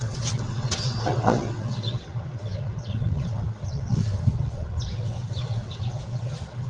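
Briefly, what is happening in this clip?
Birds chirping in short, scattered calls over a steady low hum, with a few sharp clicks.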